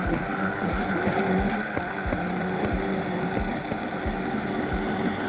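Vitamix A3500 blender running at low speed early in its soup program, the motor whirring steadily, with irregular low knocks as the tamper pushes whole vegetables and cashews down into the blade.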